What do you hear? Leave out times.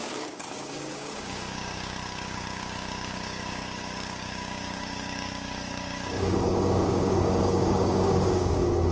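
Small gasoline engines in a string of short clips.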